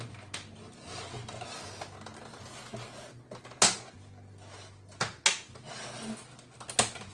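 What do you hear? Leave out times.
Plastic snap-in latches of an LCD monitor's bezel cracking loose as the front frame is pried off the Samsung SyncMaster 732N. The sharp snaps come irregularly.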